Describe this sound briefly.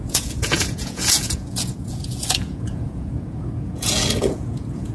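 Small handling noises of a tape measure, pencil and wooden board on a glass-topped table: scattered sharp clicks and taps.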